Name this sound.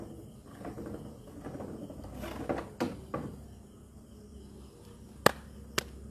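clicks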